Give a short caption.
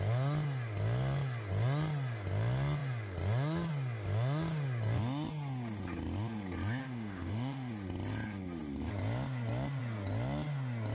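Two-stroke chainsaw cutting wood.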